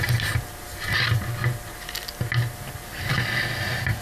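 Plastic action figures being handled on a tabletop: a few light clicks and scrapes of plastic parts.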